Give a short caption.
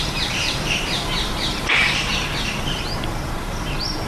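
Wild birds calling in dry forest.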